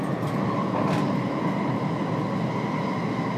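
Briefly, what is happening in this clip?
Stockholm metro C20 train running, heard from aboard: a steady rumble and hum from the car.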